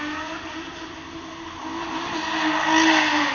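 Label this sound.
drift car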